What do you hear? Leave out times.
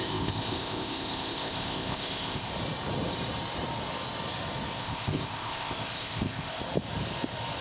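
Light turbine helicopter running on the ground, its engine and rotor making a steady loud noise with a thin high whine.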